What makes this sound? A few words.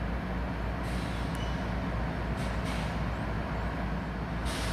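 freight train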